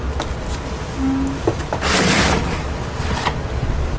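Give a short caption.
Flour poured from a paper sack into a large stainless-steel mixing kettle.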